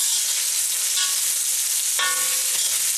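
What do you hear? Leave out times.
Chicken and vegetables sizzling in hot oil in a wok as they are stir-fried, with a steady hiss.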